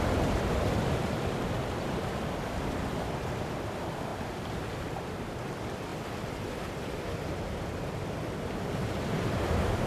Île Renote, Trégastel, France - Waves crushing on a rock [Ile Renote ]
Marée montante. les vagues viennent s'écraser contre le flanc d'un rocher.
Rising tide. the waves crash against the side of a rock.
April 2019.
France métropolitaine, France